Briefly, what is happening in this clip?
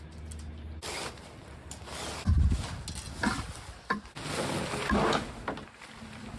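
Nylon tent fabric rustling and crinkling as a two-person dome tent is handled and raised on its flexible poles.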